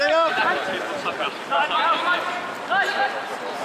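Several people's voices calling and shouting in short bursts across an open football pitch, some distant.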